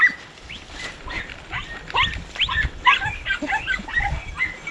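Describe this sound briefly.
A pack of podenco hounds yelping and barking over and over in a thick reed bed, giving tongue as they work rabbit scent.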